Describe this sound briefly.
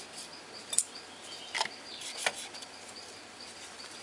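Hard plastic clicks and light knocks from handling an opened portable radio's cabinet and dial parts.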